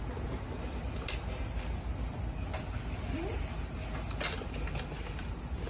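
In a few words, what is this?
insects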